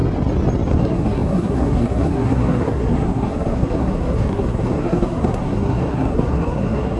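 Road noise and wind rushing and buffeting on the microphone from a vehicle driving along, a loud, steady rumble.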